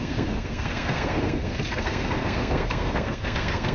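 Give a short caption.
Wind buffeting the microphone as a mountain bike rolls fast over rough rock, with many sharp knocks and rattles from the tyres and bike.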